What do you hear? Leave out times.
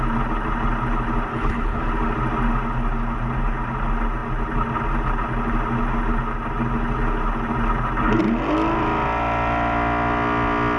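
Motorboat engine running at low speed with water rushing behind the hull.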